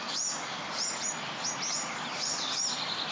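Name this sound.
bird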